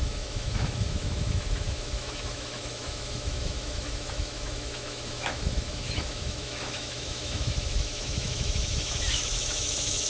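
Above-ground pool pump motor running with a steady hum, under an uneven low rumble and a few sharp knocks.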